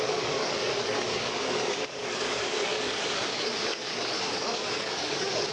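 Steady din of a busy show hall, with American Flyer model trains running on a layout and a constant hum underneath.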